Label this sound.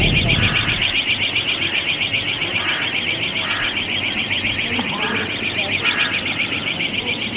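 wind turbine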